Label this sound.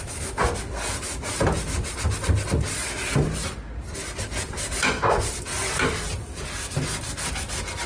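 scrubbing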